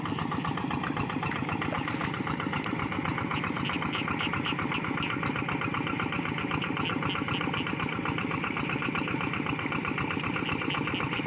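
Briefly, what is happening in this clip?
Single-cylinder diesel engine of a two-wheel hand tractor running steadily under load as it pulls through flooded paddy mud.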